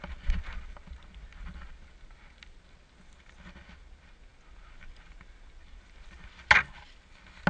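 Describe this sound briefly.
Mountain bike rolling over rocky dirt trail, its frame and parts rattling with irregular knocks as the tyres hit rocks, over a steady low rumble.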